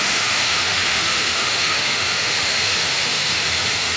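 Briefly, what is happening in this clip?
ATR 72 twin turboprop engines running at taxi power.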